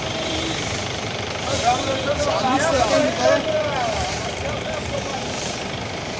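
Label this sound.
street ambience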